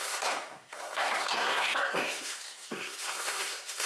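Irregular rustling, knocks and clatter of packaging and a long electric grill plate being handled as it is unboxed.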